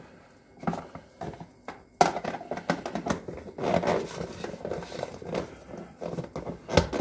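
Plastic food container handled on a wooden chopping board: its lid pressed down and clicked shut, with scattered knocks of plastic on wood and crinkly rustling, the sharpest knock about one and a half seconds in.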